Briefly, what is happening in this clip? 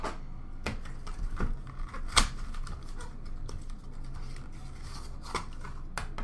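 Cardboard card box being opened and unpacked by hand: scattered rustling, tearing and sharp clicks as packaging is pulled apart and hard plastic card cases are handled and set down, over a faint steady low hum.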